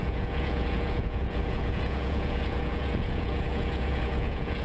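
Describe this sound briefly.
EMD 567 two-stroke V12 diesel engine of an NZR Da class (EMD G12) locomotive running steadily under power while the locomotive travels, heard close up from its front end.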